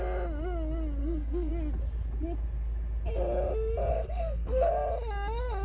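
A young child crying and wailing in a tantrum: long, wavering, high-pitched wails, stopping for about a second and a half midway and then starting again. Inside a car, with a steady low hum underneath.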